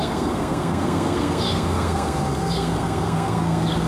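Steady low outdoor rumble with a faint hum, and four short, high bird chirps spread through it.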